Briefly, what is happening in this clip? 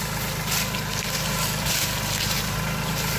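Eicher 28 hp tractor's diesel engine running steadily under load as it pulls a tillage implement through vineyard soil, with frequent sharp clicks and rattles.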